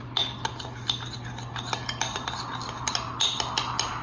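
Metal spoon stirring a thick mustard-and-flour paste in a small glass bowl, with irregular clinks and scrapes of the spoon against the glass.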